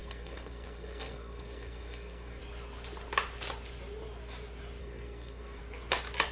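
Plastic shrink wrap and a cardboard trading-card hobby box being handled and opened, with a sharp tap a little past halfway and two more near the end, over a steady electrical hum.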